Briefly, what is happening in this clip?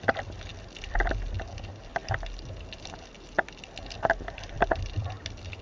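Muffled underwater sound.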